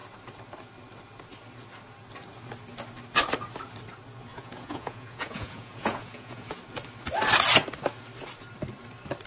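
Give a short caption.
Cardboard box and packaging being opened and handled: scattered clicks and knocks of the flaps and inner carton.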